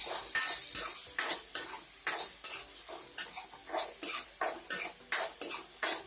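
A spoon scraping and stirring sliced onions and tomatoes in a metal kadai, about two strokes a second, over the sizzle of the frying oil. The sizzle is strongest at the start.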